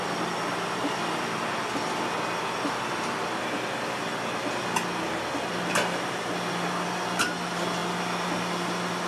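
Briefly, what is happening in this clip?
Volvo EC750E HR high-reach demolition excavator travelling on its crawler tracks: the machine runs with a steady low hum.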